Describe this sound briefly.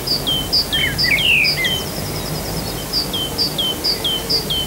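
Songbirds singing.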